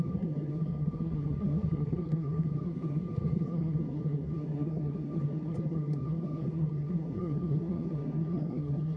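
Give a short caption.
Airbus A320-232 cabin on the ground after landing, its IAE V2500 jet engines idling: a steady low hum with a thin, steady whine above it.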